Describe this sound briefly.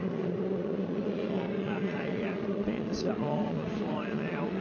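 Formula 2 stock cars racing in a pack, their engines making a steady overlapping drone whose pitch rises and falls as the drivers rev and lift through the bends.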